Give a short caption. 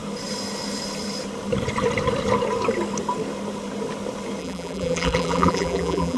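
Scuba regulator breathing heard underwater.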